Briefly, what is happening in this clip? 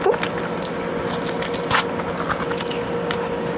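A person biting and chewing pizza close to the microphone: scattered soft crunches and wet mouth clicks.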